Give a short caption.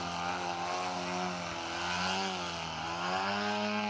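DA-100 twin-cylinder two-stroke gas engine on a giant-scale MX-2 aerobatic model plane, running while it hovers nose-up. The throttle is worked continually, so the engine note rises and falls again and again.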